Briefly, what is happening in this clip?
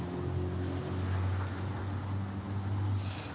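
A motor vehicle's engine running close by, a steady low rumble.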